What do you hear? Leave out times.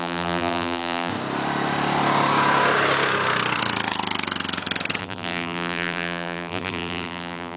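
ATV (quad bike) engine revving up and down as it rides a muddy trail, its pitch rising and falling with the throttle.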